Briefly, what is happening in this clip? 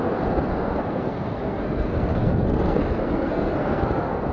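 Wind rushing over the microphone of a paraglider's harness-mounted camera in flight, coming in gusts.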